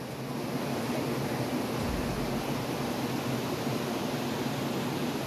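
Waterfall and rapids: steady rushing white water pouring over rocks.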